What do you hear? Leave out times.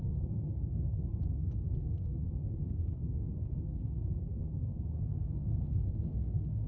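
Steady low rumble of a car travelling at road speed, heard from inside the cabin.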